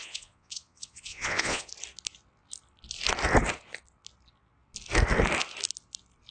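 Fingers rubbing and pressing a thick white foam layer over the silicone ear of a binaural microphone, heard right at the mic: about four crackling strokes, one roughly every two seconds, with small pops between.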